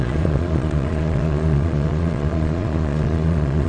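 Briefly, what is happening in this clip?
Steady low drone of a car's engine and road noise heard from inside the cabin while driving in traffic.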